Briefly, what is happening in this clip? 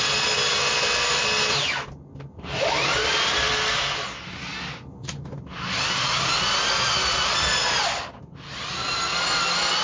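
Orange Black & Decker corded electric drill boring into old wood in about six runs, its motor whine rising as it spins up each time.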